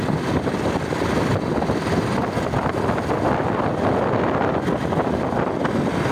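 Loud, steady wind buffeting the microphone of a motorcycle on the move at road speed, mixed with the rumble of the bike and road. It starts abruptly a fraction of half a second in.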